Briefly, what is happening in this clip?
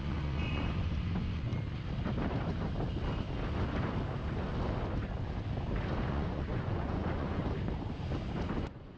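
Motorcycle engine running under way in city traffic, heard from an action camera on the bike with wind rushing over the microphone.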